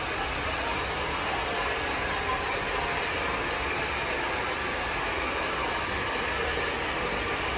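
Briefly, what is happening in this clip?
Electric beard trimmer running steadily as it is worked through a beard, under a constant airy hiss.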